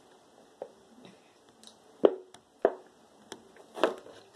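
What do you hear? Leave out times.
A person gulping a fizzy drink straight from a large plastic bottle: irregular swallows and wheezy breaths, with scattered small clicks.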